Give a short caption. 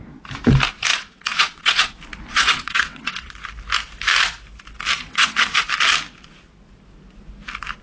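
A Moyu AoSu WR M 4x4 speedcube being turned fast.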